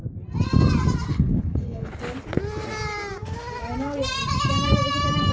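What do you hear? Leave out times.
A pen of young goat kids bleating, many calls overlapping, each a wavering cry.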